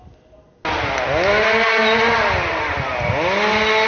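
Chainsaw cuts in suddenly about a second in and runs at high revs, its engine pitch sagging and climbing back up twice.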